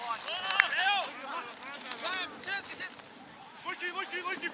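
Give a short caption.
Several players' voices shouting short calls to one another during play, overlapping on and off.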